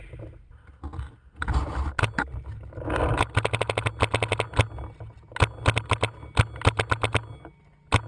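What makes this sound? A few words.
paintball marker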